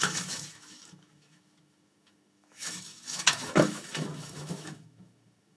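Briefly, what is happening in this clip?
Frilled dragon hissing with its mouth gaped open in a defensive display.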